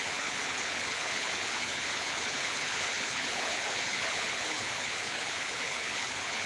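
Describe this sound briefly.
Heavy rain falling, with runoff pouring off a roof edge and splashing below: a loud, steady hiss.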